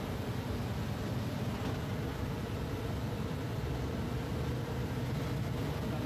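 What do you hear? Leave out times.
Steady engine and road noise heard from inside a lorry cab while driving along a highway.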